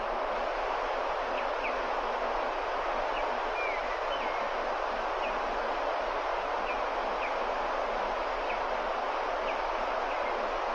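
Short, high bird chirps repeating irregularly, about one or two a second, over a steady outdoor hiss.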